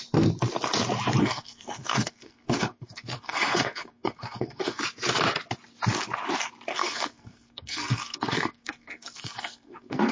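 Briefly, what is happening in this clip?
Packaging from a trading-card box being crinkled and torn open, in a string of short, irregular bursts.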